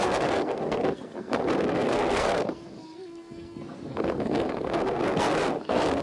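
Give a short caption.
Wind buffeting the microphone in two long gusts.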